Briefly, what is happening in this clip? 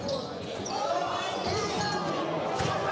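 Basketball game on a wooden indoor court: the ball bouncing, short shoe squeaks and players' and spectators' shouts, echoing in a large hall.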